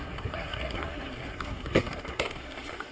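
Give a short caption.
Mountain bike riding over snowy, rocky singletrack: steady rolling noise from the tyres and the bike's rattle.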